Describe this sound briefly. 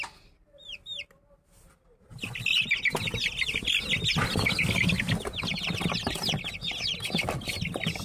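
Aseel chicks peeping. A few scattered peeps come first.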